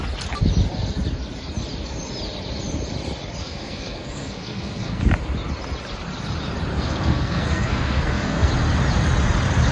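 Outdoor ambience: a steady rushing background noise that grows louder in the second half, a few soft low thumps, and a few faint bird chirps.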